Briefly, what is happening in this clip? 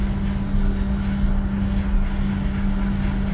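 Steady low rumble of shipboard machinery with a constant hum.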